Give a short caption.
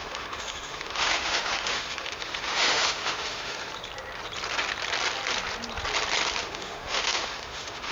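Paper courier bag and clear plastic wrapping rustling and crinkling in irregular bursts as hands pull a pair of jeans out and unwrap them.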